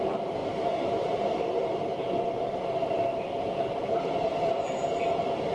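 Cabin noise of a Kinki Sharyo–Kawasaki SP1900 electric train running in a tunnel: a steady rumble of wheels on rail with a constant hum.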